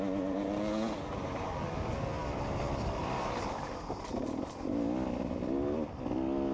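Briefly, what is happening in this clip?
Beta two-stroke enduro motorcycle engine heard from on board, revving up again and again with the pitch climbing steeply and dropping back as the rider accelerates and backs off on the trail.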